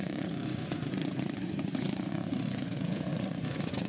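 Engines of several racing ride-on lawn mowers running together at idle, a steady sound.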